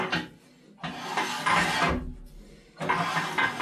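The heavy banjo of a Neureiter Twister XL wood lathe being slid along the lathe bed by its lever, scraping in three strokes of about a second each.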